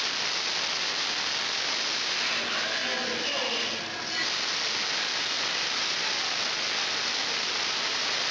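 Tesla coil sparks striking a metal sphere: a loud, continuous sizzling crackle of electrical discharge that drops out for about a second around three seconds in, then starts again.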